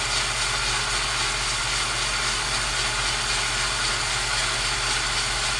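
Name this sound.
background hum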